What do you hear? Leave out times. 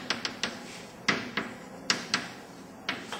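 Chalk writing on a blackboard: a string of sharp, irregular taps, some in quick clusters, as the chalk strikes and drags across the board.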